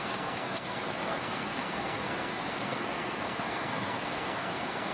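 Steady rushing noise on the Airbus A321 flight deck on approach: airflow over the nose and cockpit air conditioning. A single faint click about a second in.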